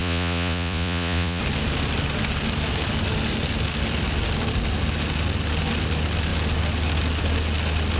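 Heavy rain drumming on a car and tyre spray hissing on a flooded highway, heard from inside the cabin, over a steady low engine and road drone.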